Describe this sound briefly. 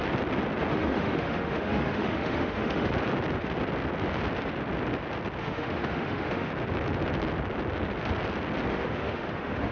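Wind buffeting the microphone over the steady rush of the Staten Island Ferry under way.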